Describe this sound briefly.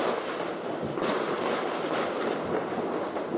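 Many fireworks going off at once across a town: a dense, unbroken mass of bangs and crackles, with short high falling whistles now and then.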